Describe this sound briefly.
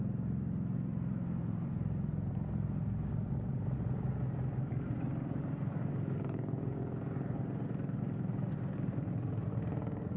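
Bell Boeing V-22 Osprey tiltrotor flying overhead, its twin proprotors making a loud, low, beating drone.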